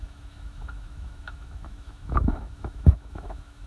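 Footsteps going down concrete stairs, picked up by a handheld phone with a low rumble of wind and handling on the microphone; a louder scuffing step comes about two seconds in, and a sharp knock follows a moment later.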